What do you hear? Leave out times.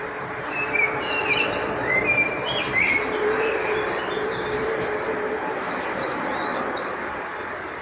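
Outdoor insect and bird ambience: a steady high insect trill runs throughout.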